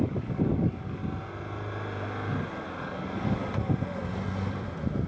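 A Land Rover's engine running steadily, with several knocks in the first second or so.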